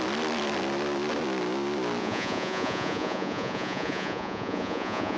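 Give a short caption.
Yamaha YZ450F four-stroke single-cylinder motocross engine under hard riding, its pitch repeatedly climbing and dropping as the throttle is opened and shut and gears change, over a constant loud rushing noise.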